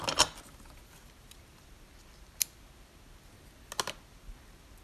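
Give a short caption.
Hands working paper and washi tape on a journal page: scattered soft rustles and clicks.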